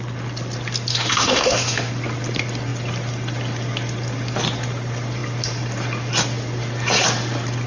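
Thin stream of water running from a kitchen faucet into a stainless steel sink over a steady low hum, with a few brief splashy sounds as a cat laps at the stream.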